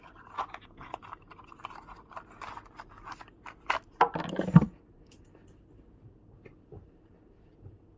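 Cardboard packaging handled by hand: irregular rustling, scraping and light clicks of card being picked up and moved, with a louder scrape and knock about four seconds in as a piece is set down. The handling dies away about five seconds in.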